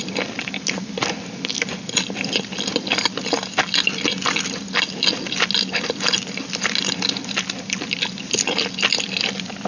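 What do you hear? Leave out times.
Close-miked bite into a flaky baked Jamaican beef patty.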